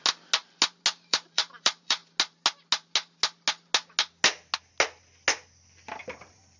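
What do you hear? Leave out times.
Hand hammer forging a red-hot bearing-steel knife blade on a small steel post anvil: a few spaced blows.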